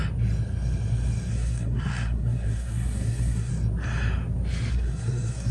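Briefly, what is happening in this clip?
Short puffs of breath blown through a drinking straw to push wet alcohol ink across Yupo paper.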